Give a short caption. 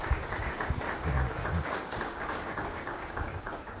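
Small audience applauding.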